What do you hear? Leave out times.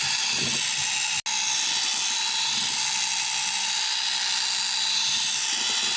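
Electric hand mixer running steadily, its twin beaters whisking dry cocoa and flour into the wet mixture in a glass bowl until it turns into smooth chocolate cake batter.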